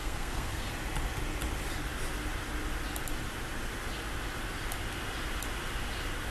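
A few scattered computer keyboard keystrokes and clicks over a steady background hiss.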